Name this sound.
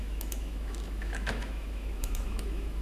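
computer keyboard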